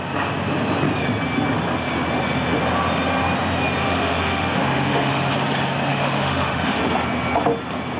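Large hydraulic mining excavator's diesel engine running steadily under load as its bucket digs into a pile of blasted rock, with rock scraping and grinding against the bucket.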